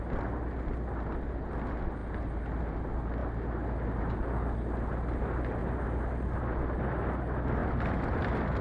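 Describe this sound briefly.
Suzuki Feroza 4x4 engine running at low speed on a dirt track, with tyre and road noise.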